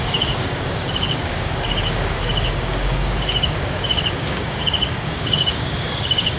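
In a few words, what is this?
insect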